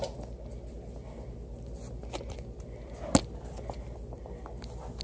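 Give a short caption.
Handling noise from a phone being moved about close to the microphone: light rubbing and scraping, with a few sharp knocks.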